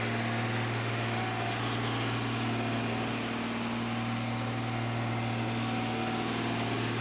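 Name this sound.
road roller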